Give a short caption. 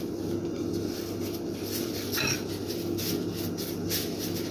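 Plastic-gloved hands working food in a ceramic bowl: soft rubbing and rustling, with three sharp clinks of dishware.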